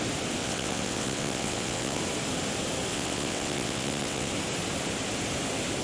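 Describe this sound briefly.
Water rushing steadily over a small weir waterfall and through the stream.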